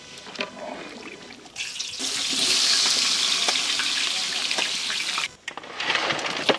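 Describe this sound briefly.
Sliced onions sizzling in hot oil in a large cooking pot.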